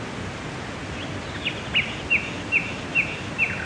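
A bird singing a phrase of about six short, repeated, downward-sliding whistled notes, roughly two and a half a second, closing with a lower brief flourish. It sounds faint over a steady hush of outdoor background noise.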